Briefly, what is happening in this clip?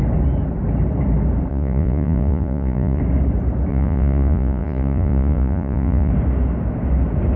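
Steady low rumble of distant city traffic carried across the river, an even outdoor hum with no single event standing out.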